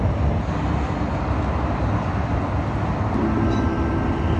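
Steady city traffic noise, a low, even rumble of vehicles, with a faint hum joining about three seconds in.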